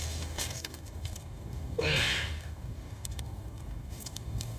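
Small tinder-bundle and stick fire crackling with scattered faint ticks as thin sticks are laid on it. About two seconds in comes a short breathy whoosh, the loudest sound.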